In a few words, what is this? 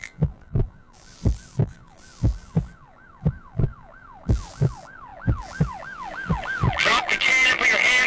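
heartbeat and siren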